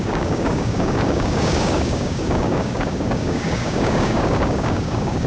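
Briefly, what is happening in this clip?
Loud wind buffeting the microphone of a moving open-sided vehicle, over a steady engine drone and passing street traffic.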